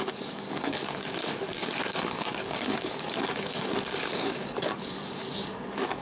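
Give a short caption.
A person biting into a seasoned tortilla chip.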